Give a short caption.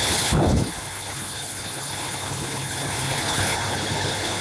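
Sawmill band saw running and cutting mango wood boards, a steady machine noise with a high hiss of the cut that comes and goes as pieces are fed through.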